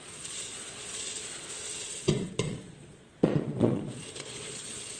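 Dry puffed rice poured from a glass bowl into a steel bowl, a crisp rushing rustle. A few sharp knocks come between about two and three and a half seconds in, then the puffed rice rustles as a hand tosses it in the bowl.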